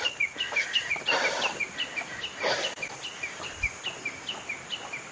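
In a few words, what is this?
bird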